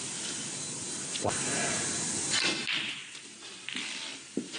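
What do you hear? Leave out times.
Snooker balls clicking: sharp, separate clicks of the cue tip striking the cue ball and the balls colliding during a break in which the black is potted.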